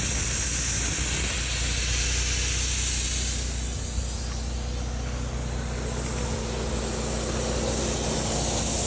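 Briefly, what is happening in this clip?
Air hissing out of an off-road tyre through a screw-on deflator on the valve stem as the tyre is aired down. The hiss swells and eases several times.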